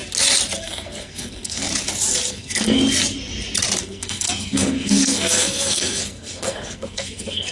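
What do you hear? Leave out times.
Scissors snipping through a sheet of paper, cutting it into a fringe of strips, in runs of quick snips with short pauses between them.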